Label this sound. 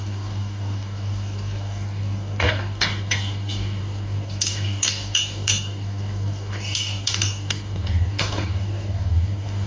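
frying pan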